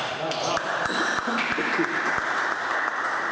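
Sharp knocks on the wooden parquet floor between table tennis rallies, five or so at irregular spacing from about half a second in. Under them are a steady rushing noise and voices in the hall.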